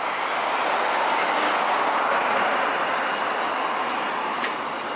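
Traffic noise from a vehicle passing on the street, swelling to its loudest about two seconds in and then fading away.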